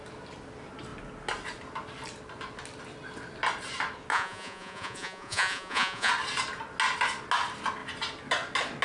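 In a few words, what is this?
cutlery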